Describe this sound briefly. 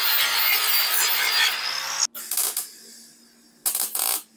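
Wire-feed (MIG) welder arcing on thin sheet steel, filling holes in a VW fan shroud.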